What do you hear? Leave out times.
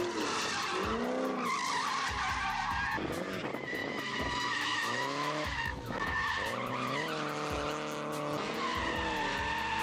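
Drift car engines revving up and down with tyres squealing through slides, continuous and loud.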